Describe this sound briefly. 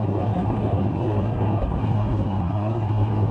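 Steady wind rumble and road noise on the microphone of a camera mounted on a moving road bicycle, with car traffic running close alongside.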